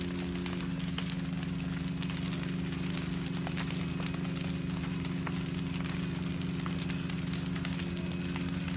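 A burning building crackling with scattered pops, over the steady drone of an engine running at constant speed. The drone is the loudest sound.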